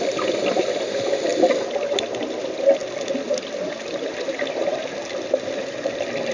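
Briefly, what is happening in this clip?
Underwater sound of a scuba diver's exhaled regulator bubbles, a continuous bubbling crackle that grows louder for long stretches and eases between them.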